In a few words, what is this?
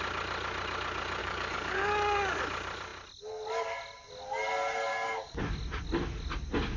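engine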